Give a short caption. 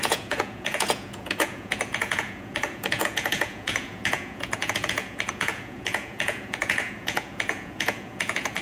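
Typing on the keyboard of a Zenith Data Systems laptop.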